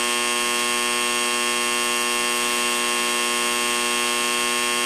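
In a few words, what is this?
drone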